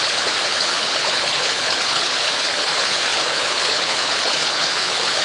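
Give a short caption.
Mountain stream running over rocks: a steady rush of water.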